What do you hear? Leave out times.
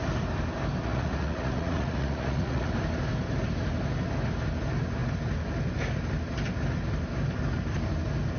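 GEU-40 diesel-electric locomotive's engine idling with a steady, heavy rumble.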